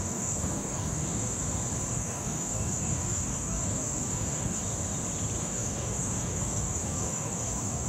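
Steady, high-pitched drone of insects calling without a break, over a low background rumble.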